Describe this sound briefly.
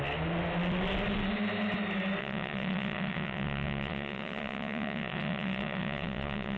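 Walkera Hoten-X quadcopter's four electric motors and propellers spinning up and running loud and close, heard from its onboard camera, the pitch stepping up and wavering as it flies.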